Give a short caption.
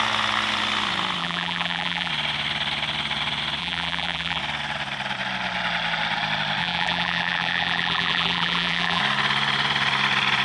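Rotax 582 two-stroke twin aircraft engine turning a propeller at high power on a test stand. Its speed dips and recovers a few times.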